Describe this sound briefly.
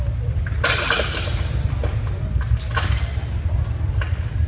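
Opening of a color guard show soundtrack played over a gym sound system.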